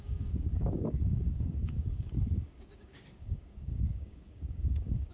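Young goat kid bleating close to the microphone, several separate calls, with low bumping and rustling under them.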